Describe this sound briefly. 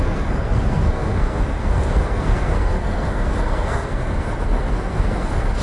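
Riding a motor scooter through traffic: a loud, steady wind rush on the action camera's microphone over the scooter's running engine and the surrounding road traffic.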